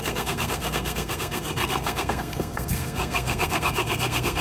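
Wax crayon rubbing across a sheet of paper in quick, even back-and-forth colouring strokes. The sound is a faint, rhythmic scrubbing.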